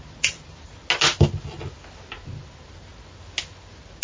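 Small embroidery scissors snipping the thread ends of a tassel: a few short, sharp snips, two of them close together about a second in, and a faint one near the end.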